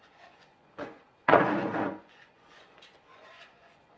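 A plastic-cased solar charge controller handled and set onto its plastic back cover on a wooden table: a short knock about a second in, then a louder scraping clatter lasting under a second, with faint scuffs around it.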